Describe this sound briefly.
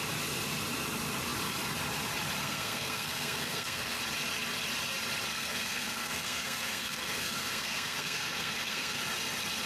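J94 0-6-0 saddle tank steam locomotive hissing steadily while in steam.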